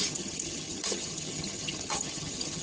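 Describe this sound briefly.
Flour-coated eggplant slices frying in hot oil in a wok: a steady sizzle with scattered crackles, as they are fried on toward golden and crisp.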